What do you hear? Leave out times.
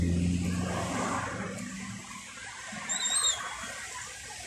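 Road traffic passing close by: car engines running over tyre noise.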